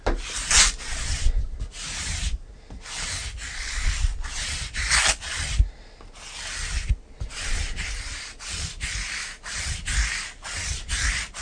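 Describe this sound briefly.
Hands handling sealed trading-card boxes, making repeated rubbing and scraping noises.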